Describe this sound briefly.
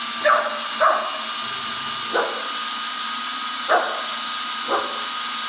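Cordless drill running steadily, spinning a .308 brass case against the carbide cutter of a Sinclair neck-turning tool as the case neck is turned; the whine wavers slightly in pitch.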